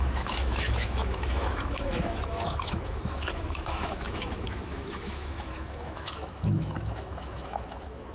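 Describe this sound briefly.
A dog crunching and chewing a crumbly treat off a tile floor.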